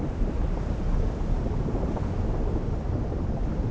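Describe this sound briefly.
Ocean surf where the sea meets lava, heard as a steady low rumble with no single wave or crash standing out.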